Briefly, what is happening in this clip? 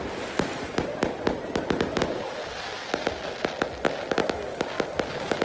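Fireworks going off.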